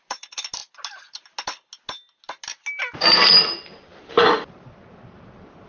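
Metal hand tools clinking and tapping on an aluminium LS engine timing cover while its front crankshaft seal is being replaced. A quick run of light metallic clinks leads into a louder rattling clatter about halfway through, then one sharp knock.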